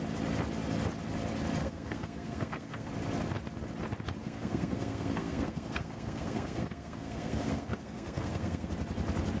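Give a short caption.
Bell UH-1 Huey helicopter in flight, heard from inside the cabin: the continuous beat of its two-blade main rotor over the steady whine of its turbine, with a few steady tones running underneath.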